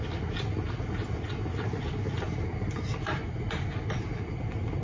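A spoon stirring thin gram-flour batter in a glass bowl, tapping the glass in faint, irregular clicks about once or twice a second, over a low steady hum.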